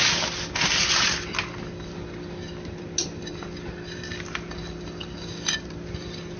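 Two short rustling scrapes as the last cracker crumbs are emptied over the haddock fillets, then a single sharp click a little over two and a half seconds in and a few faint ticks, over a faint steady hum.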